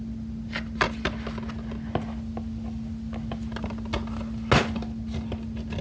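Handling noise from a plastic DVD case: a few light taps and clicks, then one sharp click about three quarters of the way through, over a faint steady hum.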